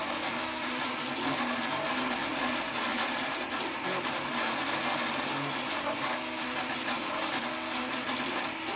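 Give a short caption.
A homebuilt 3D printer running a print: its stepper motors whine in quickly shifting tones as the belt-driven print head moves back and forth along its rods, over the steady whir of the print-head cooling fan.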